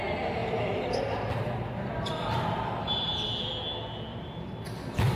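Volleyball being struck during a rally on an indoor court: a few lighter ball contacts, then one loud hit of the ball near the end.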